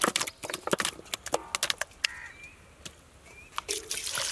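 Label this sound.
meat cleaver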